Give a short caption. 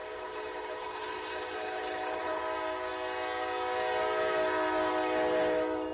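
Norfolk Southern diesel locomotive's 3rd-generation Nathan K5LA five-chime air horn sounding as the train approaches.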